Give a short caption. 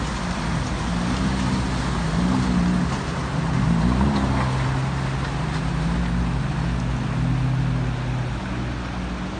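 Daihatsu Feroza 4x4's engine running as it fords a shallow river, with water splashing around the tyres.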